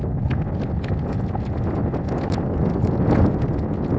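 Wind buffeting the microphone outdoors: a steady low rumble with scattered sharp ticks, swelling into a louder gust about three seconds in.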